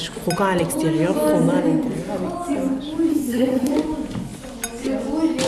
Rue de Wattwiller, Strasbourg, France - kitchen lessons at primary school Ampère
Kitchen lesson in primary school Ampère.
6 April 2018